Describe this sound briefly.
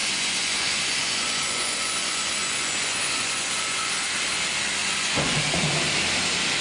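Sawmill line with a hydraulic vertical band saw and log carriage, the saw cutting a squared log: a steady loud hiss over a machinery hum.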